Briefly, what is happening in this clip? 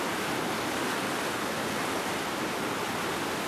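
Whitewater rapids of a slalom canoe course rushing steadily, an even, unbroken noise of churning water.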